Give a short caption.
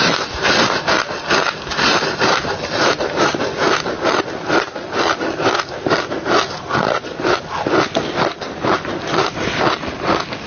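Biting and chewing powdery ice chunks dusted with matcha powder, close-miked.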